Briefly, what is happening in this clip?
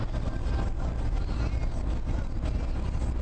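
GAZelle van driving at highway speed, heard inside the cab: a steady low engine drone mixed with road and tyre noise. The engine is running on propane (LPG) after its petrol start.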